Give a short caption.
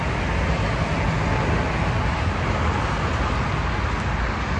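Steady noise of road traffic passing on a nearby motorway, even in loudness.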